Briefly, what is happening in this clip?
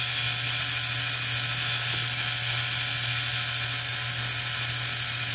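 Small battery-powered K'nex motor running with a steady whir, driving the shredder's plastic tread conveyor track through its gears.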